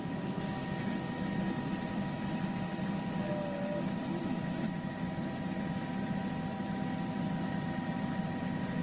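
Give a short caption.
Helicopter engine and rotor running at flight power, heard from on board: a steady heavy drone with a constant high whine over it.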